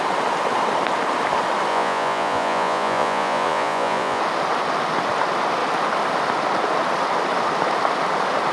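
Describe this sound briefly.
Floodwater flowing steadily over a road and ditch, a smooth even rush.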